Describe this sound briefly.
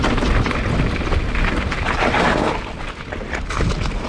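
Pole Evolink full-suspension mountain bike rolling down a rocky trail: tyres crunching over rock and gravel, with frequent clicks and rattles from the bike, under a heavy rumble of wind on the action camera's microphone.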